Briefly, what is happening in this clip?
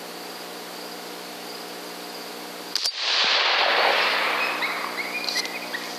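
Crickets chirping steadily in a field at night, with scattered faint clicks.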